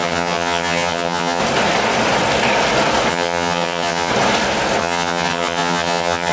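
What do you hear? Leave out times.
Steady rain falling on a campervan, a constant even patter with no single sounds standing out.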